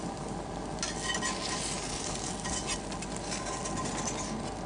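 Omelette frying in butter in an omelette pan over a gas flame: a steady sizzle, with the metal spatula scraping and tapping the pan now and then as the folded edges are pressed together to seal.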